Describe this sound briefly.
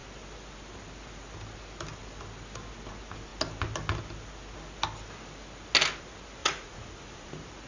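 Thin wooden chopstick pieces clicking and tapping against each other and the tabletop as they are handled and fitted together: a dozen or so sharp clicks at irregular intervals.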